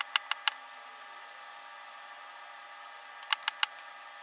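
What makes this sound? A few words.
developing tray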